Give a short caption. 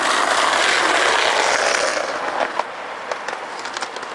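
A car passing on the street.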